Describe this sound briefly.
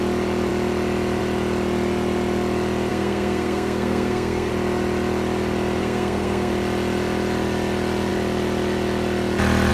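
Sportsman GEN1000i inverter generator running with a steady hum, heard in several spliced takes at different distances.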